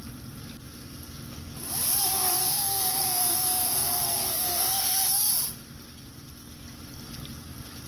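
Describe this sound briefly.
Gas chainsaw running at full throttle, cutting into a fallen pine tree, with a steady wavering whine.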